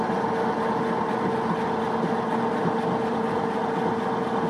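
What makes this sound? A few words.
railway turntable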